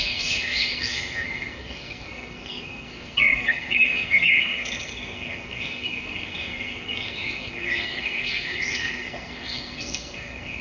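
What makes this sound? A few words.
spoon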